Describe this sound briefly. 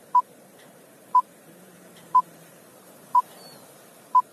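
Film-leader countdown beeps.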